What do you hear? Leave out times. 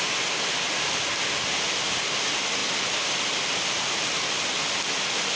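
Heavy rain falling steadily on wet asphalt pavement, a dense, even hiss of drops splashing.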